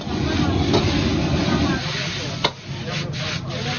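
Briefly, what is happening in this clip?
A steel ladle scraping and stirring rice noodles around a wok, with a light sizzle of frying.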